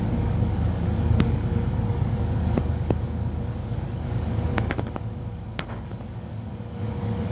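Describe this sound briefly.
Inside a Solaris Urbino 12 city bus on the move: a steady engine drone and road noise with a thin steady whine, broken by scattered sharp clicks and rattles.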